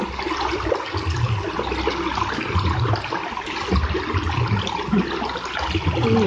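Shallow stream water trickling steadily.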